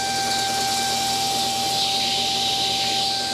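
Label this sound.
table saw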